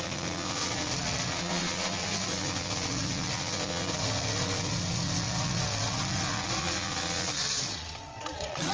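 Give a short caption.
Pickup truck engine revving hard as it is driven through a mud pit.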